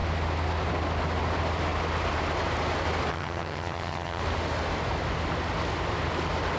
福德古井, Huxi Township - the Waves
At the beach, sound of the Waves, Distant fishing vessels
Zoom H2n MS+XY